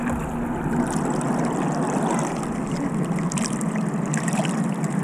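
Water sloshing and trickling around a large redfish held at the surface by a lip grip, the fish stirring the water as it is held.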